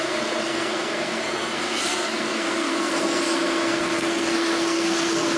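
A steady mechanical hum with a pitched drone, growing a little louder about two and a half seconds in, with a brief swish about one and a half seconds in and a faint click later.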